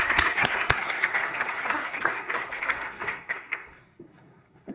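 Audience applauding, fading out about four seconds in. In the first second, single loud claps close to the lectern microphone come about three a second and then stop.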